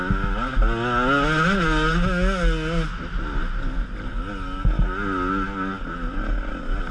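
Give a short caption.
Enduro dirt bike engine revving hard and dropping back again and again as the rider accelerates and shuts off through the turns of a dirt trail, heard close from a helmet-mounted camera. Frequent short knocks from bumps in the track.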